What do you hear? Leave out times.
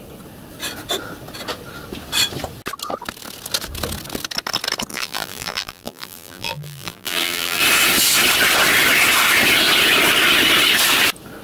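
Scattered clicks, rubs and scrapes of metal tools and parts being handled at a metal-turning lathe.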